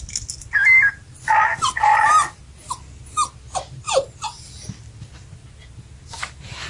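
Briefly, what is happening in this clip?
Alaskan Klee Kai giving short whining yips during play.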